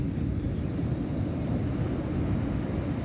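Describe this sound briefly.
Ocean surf breaking on a beach: a continuous rush of waves that swells and eases, with two louder surges.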